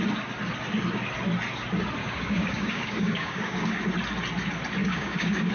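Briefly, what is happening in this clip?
Aquarium filtration running: a steady rush of moving water with irregular low bubbling gurgles.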